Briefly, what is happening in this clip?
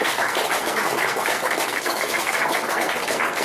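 An audience applauding, a steady dense clapping of many hands.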